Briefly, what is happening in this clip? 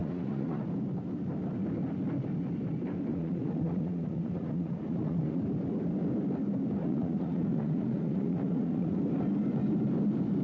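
Steam-hauled passenger train running along the line: a loud, steady rush of locomotive and carriages on the rails.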